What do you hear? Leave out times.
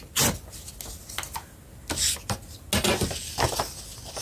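Paper being handled and torn against a metal ruler: short, crackly rips and rustles in a few clusters, with quiet pauses between.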